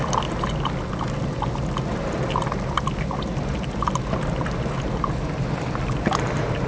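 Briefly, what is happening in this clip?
Molten sulphur dripping from the ends of the sulphur-mine condensation pipes, with scattered small ticks and pops, over a steady low rumble.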